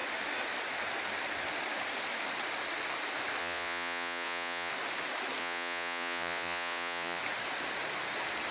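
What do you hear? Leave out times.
Steady rush of flowing water from a waterfall and its stream.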